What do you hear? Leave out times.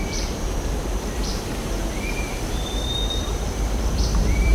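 Outdoor nature ambience.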